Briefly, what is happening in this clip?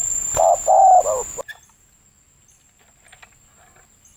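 Spotted dove cooing.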